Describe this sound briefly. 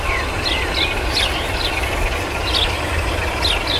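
Sulzer-engined 060-DA diesel-electric locomotive approaching slowly with a passenger train.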